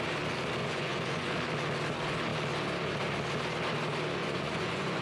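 AirJet DLE170 paramotor's twin-cylinder two-stroke engine running steadily with its propeller spinning in the cage.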